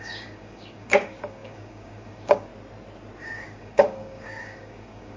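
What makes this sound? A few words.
bowl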